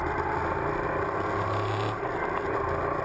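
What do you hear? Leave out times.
Suzuki DL1000 V-Strom's V-twin engine running at a steady cruising pace, mixed with wind rush and road noise from riding.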